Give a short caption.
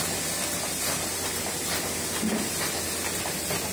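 Miehle Roland Parva single-colour sheet-fed offset press running, feeding heavy card stock. It makes a steady mechanical clatter of many fast clicks over a steady high hiss.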